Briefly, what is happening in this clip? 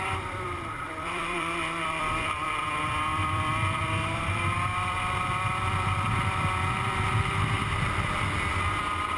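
Onboard sound of a 100cc two-stroke kart engine running at racing revs.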